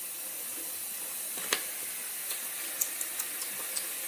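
A steady hiss with a few short, faint clicks and taps.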